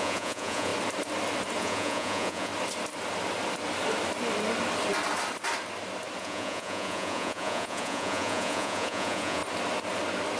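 Whole spices (bay leaves, cumin seeds, cinnamon stick and dried red chillies) sizzling in hot oil in a pressure-cooker pot: a steady hiss with many small crackles and pops.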